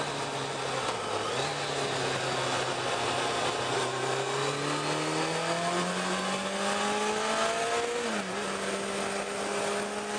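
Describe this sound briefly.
Sport motorcycle engine running at steady revs under wind rush, the pitch dipping briefly at a few gear changes.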